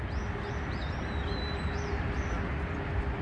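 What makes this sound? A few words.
outdoor ambience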